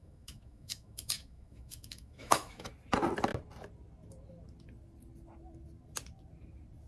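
Makeup-handling sounds: a few light clicks, then a sharp click about two seconds in and a brief scraping rattle as an eyeshadow palette is snapped shut and set down on the desk. One more single click comes near the end.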